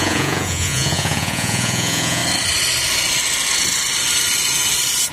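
Bench grinder wheel grinding the steel blade of a hedge shear to put a new cutting edge on it: a steady, harsh grinding hiss over the motor's hum. The grinding cuts off abruptly near the end.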